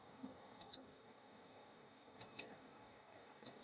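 Three faint computer mouse clicks about a second and a half apart, each heard as two quick ticks, as the debugger's step button is pressed again and again. Otherwise near silence.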